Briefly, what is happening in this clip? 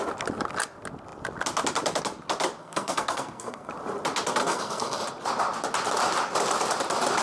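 Airsoft BBs pelting the wooden walls of a fort, heard as a rapid, irregular clatter of sharp clicks: incoming fire on a player taking cover. The clatter starts abruptly and keeps up.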